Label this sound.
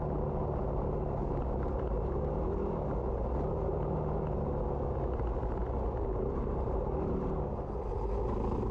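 motorcycle engine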